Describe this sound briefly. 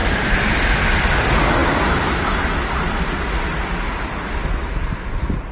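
A train passing.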